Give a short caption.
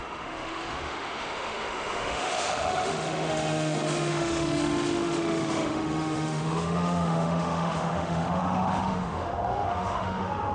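Two radio-controlled model airplanes flying overhead, their engines and propellers droning and growing steadily louder as they come closer, with the pitch sliding up and down as they pass and manoeuvre.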